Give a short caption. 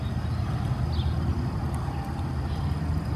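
Steady low rumble of street traffic, with faint short high chirps now and then.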